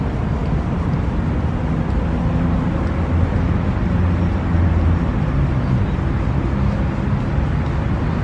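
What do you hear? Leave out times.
Steady low rumble of city traffic.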